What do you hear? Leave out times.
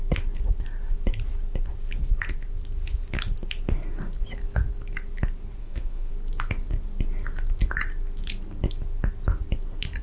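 Close-miked wet mouth sounds: quick tongue and lip clicks in a dense, irregular stream, with soft unintelligible whispering between them.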